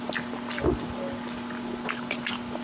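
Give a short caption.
Close-miked eating of ramen noodles with melted cheese and sausage: wet chewing and lip smacks.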